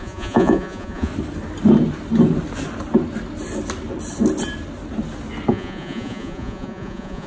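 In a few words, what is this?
brake caliper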